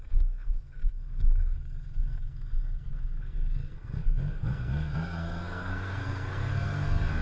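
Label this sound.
snowmobile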